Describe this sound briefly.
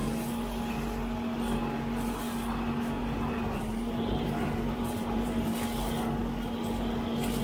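Huddig 960C6 backhoe loader running steadily under load while its boom-mounted hydraulic brush cutter spins with a constant drone, chopping through roadside brush and saplings with irregular snapping and rustling.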